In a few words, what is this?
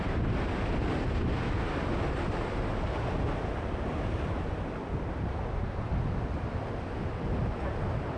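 ocean waves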